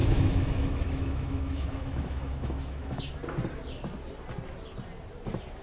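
A low, sustained background score fades out over the first few seconds. What follows is faint ambience with scattered light knocks and a brief high chirp, like a small bird, about three seconds in.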